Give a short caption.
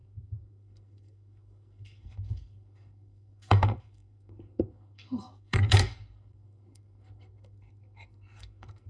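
Handling an avocado on a wooden cutting board: knife and spoon knocking and scraping.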